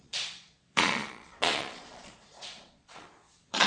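About five sharp knocks and clatters as a wooden-lidded glass jar of sugar cubes is handled with metal tongs, the loudest two about a second in.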